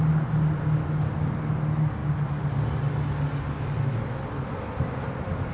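Steady road traffic noise, with a low engine hum that weakens about halfway through.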